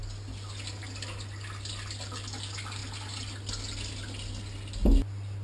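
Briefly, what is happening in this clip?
Wet mackerel being handled in a stainless steel sink: faint drips, wet slithers and light taps of fish against the steel.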